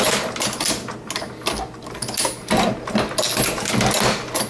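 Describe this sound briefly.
Hornady Lock-N-Load progressive reloading press cycled stroke after stroke with every station loaded: runs of metallic clicks and clatter from the ram, indexing shell plate and brass cases, broken by short pauses between cycles.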